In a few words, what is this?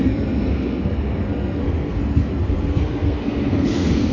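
train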